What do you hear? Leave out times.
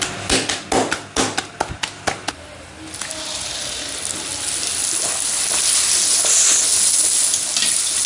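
Bhatura frying in a kadhai of hot oil.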